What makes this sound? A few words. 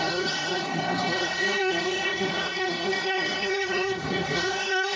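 horn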